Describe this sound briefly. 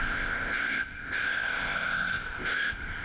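KTM EXC 125's single-cylinder two-stroke engine revving under way, its pitch rising and falling over and over as the bike accelerates and backs off, heard from a helmet-mounted camera.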